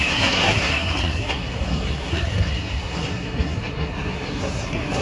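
Wind buffeting the microphone: an uneven, gusty low rumble over a steady outdoor hiss.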